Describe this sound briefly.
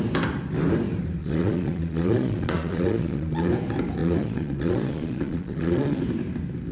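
Kawasaki Z900 inline-four engine, decatted and breathing through an SC Project slip-on exhaust, revved in repeated short throttle blips.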